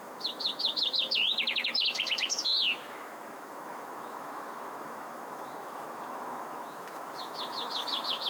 tondatei.de: ottostraße köln terasse